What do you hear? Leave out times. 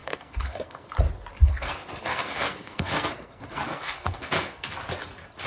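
Akita dog chewing and gnawing a hard dried treat stick, irregular crunching with a few low thumps.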